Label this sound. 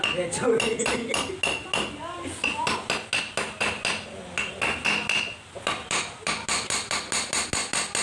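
hammer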